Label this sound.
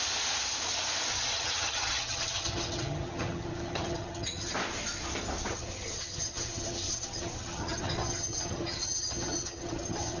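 tumbling barrel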